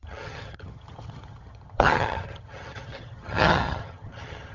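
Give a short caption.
A man's sharp, forceful exhales, a held breath let out in short bursts.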